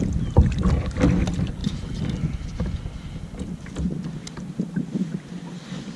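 Kayak paddle strokes splashing in the water, with sharp knocks against the kayak. A low rumble underneath fades about four seconds in, leaving lighter clicks and splashes.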